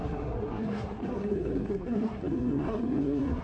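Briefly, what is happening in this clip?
2016 Yamaha YZ250X two-stroke single-cylinder dirt bike engine being ridden hard off-road, its revs rising and falling constantly with throttle and gear changes.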